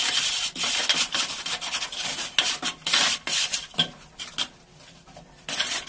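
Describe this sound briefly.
A metal straightedge dragged back and forth across a dry sand-cement mortar bed to level it.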